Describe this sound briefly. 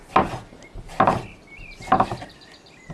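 Knife slicing tomatoes on a wooden cutting board.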